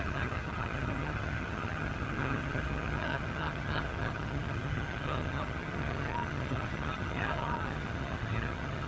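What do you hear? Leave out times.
Fast-flowing whitewater river rushing steadily around an inflatable raft, with wind rumble on the microphone. Faint voices come through now and then.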